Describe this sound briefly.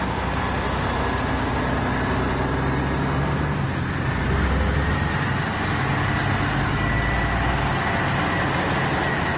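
A convoy of diesel truck tractor units without trailers drives past one after another, engines running steadily over tyre and road noise.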